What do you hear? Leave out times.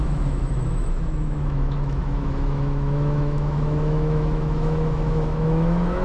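R53 Mini Cooper S's supercharged four-cylinder engine heard from inside the cabin under hard acceleration on track, its pitch climbing slowly through each long pull and falling back at a few upshifts.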